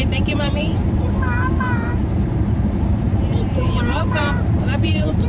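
Steady road and engine rumble inside a moving car's cabin, with short bursts of a young child's high voice about one and a half seconds in and again around three and a half to four and a half seconds in.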